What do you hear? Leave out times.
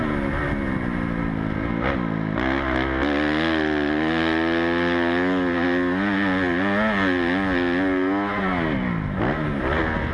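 Honda CRF250 four-stroke single-cylinder motocross bike ridden hard, heard close up from the rider's helmet camera.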